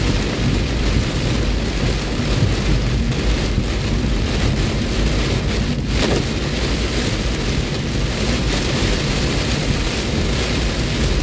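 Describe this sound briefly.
Heavy rain falling on a moving car's roof and windshield, heard from inside the cabin, over a steady low rumble of road and engine noise.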